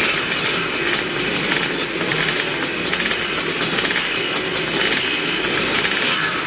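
A full starting line of two-stroke motocross bikes running together behind the start gate, a dense, steady massed engine buzz with no single bike standing out.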